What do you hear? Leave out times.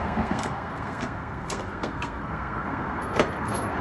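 Metal hand tools being handled.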